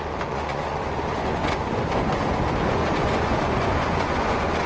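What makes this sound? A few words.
vehicle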